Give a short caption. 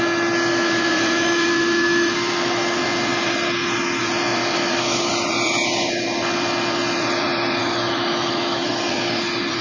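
Benchtop band saw running and cutting a small wooden block: a steady motor hum under the blade's whirring noise.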